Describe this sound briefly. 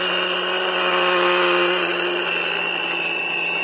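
Litheli U20 20 V cordless mini chainsaw running with a steady high whine.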